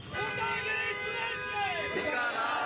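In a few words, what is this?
car horn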